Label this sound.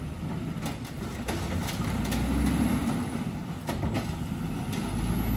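garbage truck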